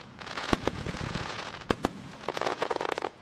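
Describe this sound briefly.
Star mine fireworks barrage.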